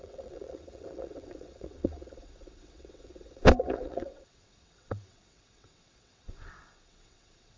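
Underwater, a speargun fires with a sharp, loud crack about three and a half seconds in, over a low rumble with scattered clicks. Two fainter thumps follow, then it goes faint.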